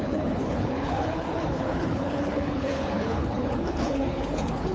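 Steady crowd hubbub: many overlapping voices blur into a continuous din over a low rumble.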